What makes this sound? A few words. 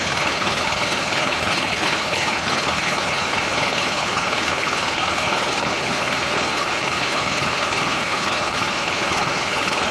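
generator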